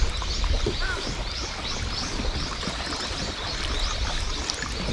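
Small waves lapping against a boat hull on open water, with a quick, high chirping that repeats a few times a second and a short thump right at the start.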